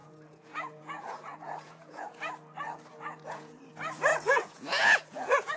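Dogs in kennel pens barking and yipping in quick, overlapping calls, growing louder and more frequent about three and a half seconds in. A steady low hum sits underneath at first.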